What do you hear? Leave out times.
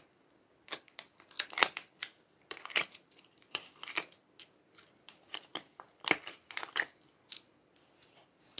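Hands squeezing and working fluffy mint-green slime, making irregular sharp clicks, crackles and small sticky pops.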